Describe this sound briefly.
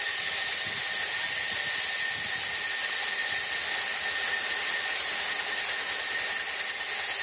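Horizontal band sawmill running steadily: a constant high hiss with a steady thin whistle-like tone over it, with no change in load.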